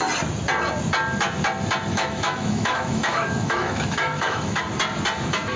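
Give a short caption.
Metal spatula blades striking a large flat griddle (tawa) as fish katakat is chopped on it.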